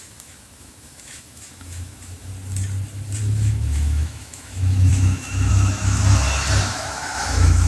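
A low, uneven rumble that swells and fades several times from about one and a half seconds in, over faint clicks of wooden knitting needles working a row.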